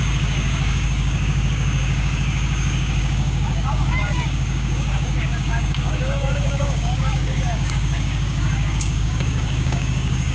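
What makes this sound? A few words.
engine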